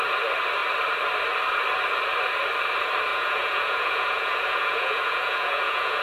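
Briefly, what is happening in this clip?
Steady, even hiss of 10-metre band noise from an AnyTone AT-6666 radio receiving on upper sideband with the RF gain fully up, heard through the radio's speaker.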